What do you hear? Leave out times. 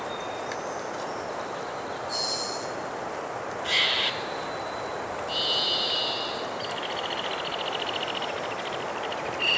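Spring woodland ambience.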